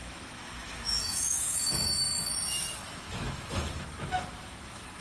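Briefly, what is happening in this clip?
Distant garbage truck's diesel engine rumbling.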